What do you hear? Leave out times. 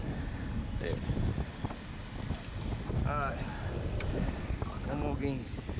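Wind buffeting a GoPro microphone over a steady low rumble, with scattered clicks and clinks of hand tools on the metal hardware of porcelain insulator strings. Brief muffled voices come through a few times.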